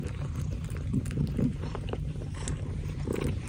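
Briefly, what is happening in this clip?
Mother cat and tabby kitten close to the microphone: soft, irregular wet clicks and smacks of cat mouths licking, over a low steady hum.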